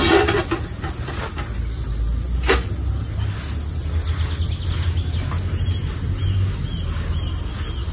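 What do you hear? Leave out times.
Rural outdoor ambience. A bird repeats a short high chirp over and over in two runs, against a low wind rumble. There is soft rustling and scraping from tea leaves being rolled by hand on a woven bamboo tray, with a few light knocks.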